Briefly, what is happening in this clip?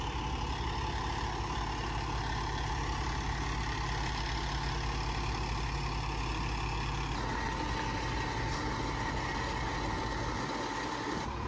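Fire apparatus diesel engines idling in a series of cut-together clips, a steady low running sound that changes abruptly at each cut.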